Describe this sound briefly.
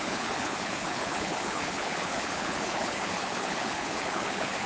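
Shallow rocky creek running fast over stones and small ledges: a steady rushing, splashing sound.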